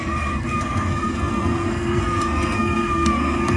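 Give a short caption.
Electric motor and gearbox of a battery-powered Thomas the Tank Engine ride-on toy whining steadily as it drives along.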